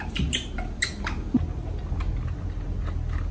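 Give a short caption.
Light, scattered clicks and taps of small plastic toys being handled and mouthed by a baby macaque and a toddler on a tile floor.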